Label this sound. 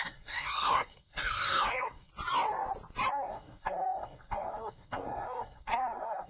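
dog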